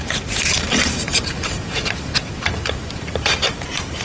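Laser-cut plywood model parts clicking and rubbing together as the engine assembly is pressed into the chassis frame: a run of light clicks and rustles, with the sharpest click about three and a half seconds in.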